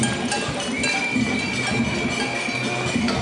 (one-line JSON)
{"title": "Neukölln, Berlin, Deutschland - Berlin. Demonstrationszug – Herrfurthstraße", "date": "2012-05-20 16:00:00", "description": "Standort: Vor Herrfurthstraße 11-12, Blick Richtung Straße (Süd).\nKurzbeschreibung: \"Lärmdemo\" gegen die \"Luxusbebauung\" des Tempelhofer Feldes.\nField Recording für die Publikation von Gerhard Paul, Ralph Schock (Hg.) (2013): Sound des Jahrhunderts. Geräusche, Töne, Stimmen - 1889 bis heute (Buch, DVD). Bonn: Bundeszentrale für politische Bildung. ISBN: 978-3-8389-7096-7", "latitude": "52.48", "longitude": "13.42", "timezone": "Europe/Berlin"}